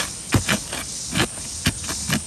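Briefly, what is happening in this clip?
Steady insect drone in two high pitches.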